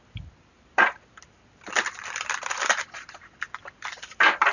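A deck of tarot cards being handled and shuffled: a sharp card snap about a second in, a rustle of shuffling for about a second from around two seconds, then scattered light card flicks and another snap near the end.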